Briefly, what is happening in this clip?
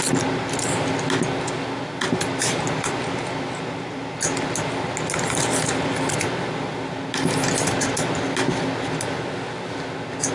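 Scattered sharp clicks and light taps, some single and some in quick clusters, with a few short rustles, over a faint steady hum.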